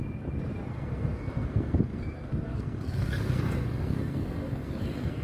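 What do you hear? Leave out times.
Motorcycle engine running steadily while riding along a busy street, with traffic noise around.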